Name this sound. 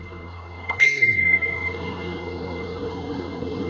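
bell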